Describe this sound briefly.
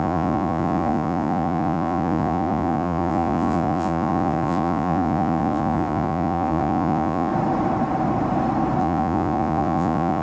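Steady cabin noise of a Boeing 767-300 in its climb, heard from a window seat behind the wing: a constant drone of the turbofan engines and rushing air, with a steady whine on one pitch.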